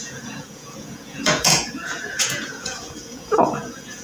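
Small scissors snipping sewing thread close to the fabric: two sharp snips in quick succession about one and a half seconds in, with faint handling of the cloth.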